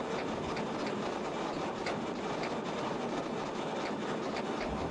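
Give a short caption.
Seismic sonification: earthquake recordings of seven years of Sumatra seismicity sped up into audible sound, heard as a dense crackle of countless small clicks over a continuous rumble.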